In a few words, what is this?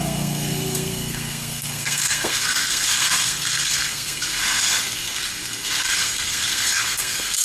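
toy roller coaster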